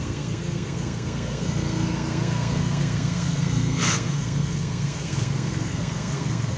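Steady low engine rumble, like a motor vehicle running nearby, with a single sharp click about three and a half seconds in.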